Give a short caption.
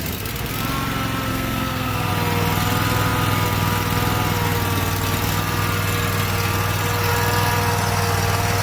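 Freshly installed Kawasaki 25 hp twin-cylinder engine in a John Deere 757 Ztrak mower starts on the choke for its first run.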